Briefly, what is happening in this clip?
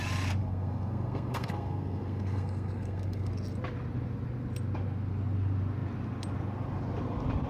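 Cordless DeWalt driver with a socket spinning out a Ninja 300 exhaust muffler bolt.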